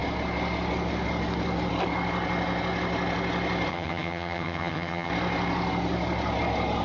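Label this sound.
truck engine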